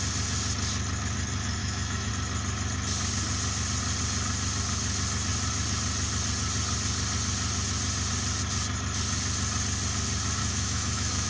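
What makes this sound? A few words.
air compressor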